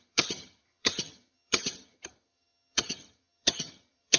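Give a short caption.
Nail gun shooting nails through the metal ferrules of paint brushes into their wooden handles.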